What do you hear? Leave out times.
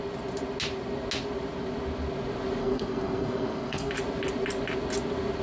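Hammerstone knapping a stone biface: sharp stone-on-stone clicks and taps at an irregular pace.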